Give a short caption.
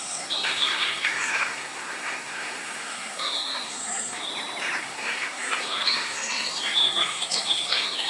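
Dusk chorus of many songbirds calling and singing over one another.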